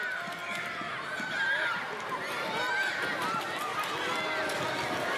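Many children's voices shouting and cheering at once, high-pitched and overlapping, without a break.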